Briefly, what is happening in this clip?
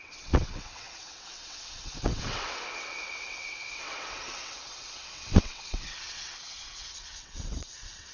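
Liquid nitrogen hissing as it boils off while being poured through a funnel into a plastic bottle.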